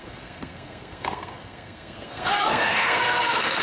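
A tennis racket strikes the ball once, sharply, about a second in. From about halfway through, the crowd breaks into loud cheering and applause at the end of the point.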